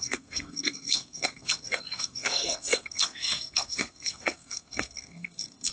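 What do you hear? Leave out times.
A person eating by hand: close-miked chewing with crisp crunches and many sharp mouth clicks and smacks, denser in a few stretches.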